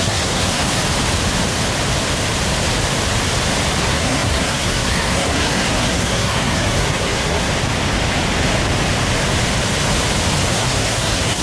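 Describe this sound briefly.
Waterfall rushing steadily over rock ledges, a dense even wash of water noise.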